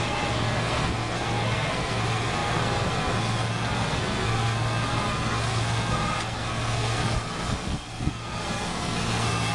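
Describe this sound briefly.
Engine of an Oxbo seed corn harvester running steadily, a low hum with a steady higher whine over it, while its hopper of picked seed corn ears is raised to dump.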